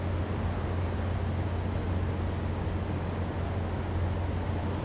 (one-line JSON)
{"title": "Civic Boulevard, Taipei City - Noise and the sound of birds", "date": "2015-01-27 14:02:00", "description": "Noise and the sound of birds\nZoom H2n MS +XY", "latitude": "25.05", "longitude": "121.52", "altitude": "4", "timezone": "Asia/Taipei"}